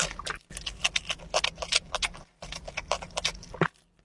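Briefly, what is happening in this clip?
Close-miked chewing and wet mouth smacking on a mouthful of spicy webfoot octopus, beef and rice: a dense run of quick clicks and squelches, broken by a few short pauses.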